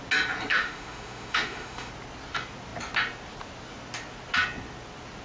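Light metal clicks and taps of an Allen wrench on a pole-banner clamp's set screw as it is fitted and turned to tighten the clamp, about seven irregularly spaced clicks.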